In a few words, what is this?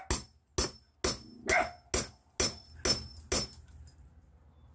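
hammer and chisel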